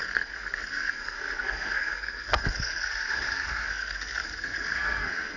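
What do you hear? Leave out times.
Skis sliding and scraping over groomed, packed snow during a downhill run, with wind rumbling on the microphone.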